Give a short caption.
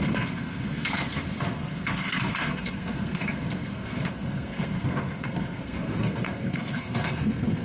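Kobelco excavator's diesel engine running steadily while it loads a dump truck.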